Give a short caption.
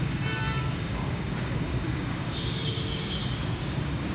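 Steady city road traffic noise, a continuous rumble of passing vehicles, with a few short high-pitched horn toots scattered through it.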